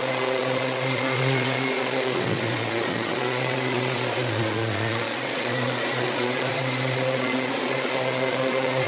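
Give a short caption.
Festool ETS 125 random orbital sander running on primed drywall patches, with the suction of a Festool CT Midi dust extractor drawing through the hose. A steady whine and hiss, its low hum wavering slightly in pitch.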